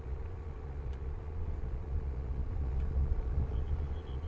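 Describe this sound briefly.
Steady engine drone from a camera motorcycle riding alongside a cycling peloton, over heavy low wind rumble.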